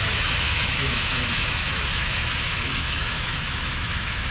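HO scale model train running on the layout: a steady rolling hiss of wheels on track, with faint voices of people in the background.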